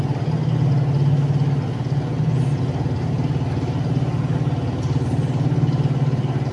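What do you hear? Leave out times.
National F-EY149 140 cm industrial ceiling fan running: a steady low motor hum with the rush of the blades. It spins slowly, which the owner puts down to a weakened capacitor.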